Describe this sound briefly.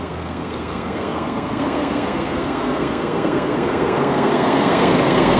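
Street traffic: motor vehicles passing on a city road, each swelling up and fading as it goes by.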